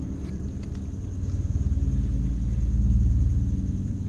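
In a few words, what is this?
rumble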